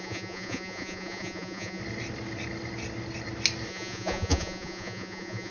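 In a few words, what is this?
scissors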